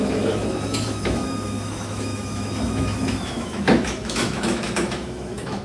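Electric garage door opener running, raising a sectional steel garage door along its tracks: a steady motor hum with a few clicks and rattles from the door panels. It stops just before the end as the door reaches fully open.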